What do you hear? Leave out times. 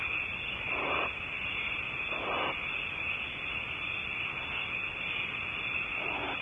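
Steady high hiss on a barn owl nest-box microphone.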